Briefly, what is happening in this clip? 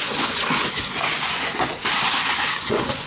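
Plastic bubble wrap crinkling and rustling continuously as it is handled and wrapped around an item, with frequent sharp crackles.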